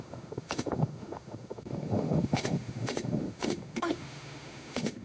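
Nail gun firing nails into pine boards: a string of sharp cracks, several coming in quick pairs, spread over a few seconds.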